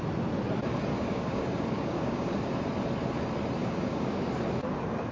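Steady traffic noise of a busy city street: a constant, even din of vehicles with no single sound standing out.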